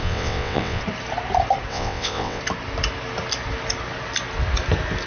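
Irregular small clicks and ticks, several a second, over a low rumble.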